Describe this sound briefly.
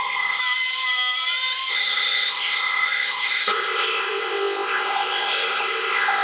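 Handheld rotary tool running at high speed in a homemade 3D router jig, its bit routing a square hole through birch plywood: a steady motor whine whose pitch wavers as the bit cuts.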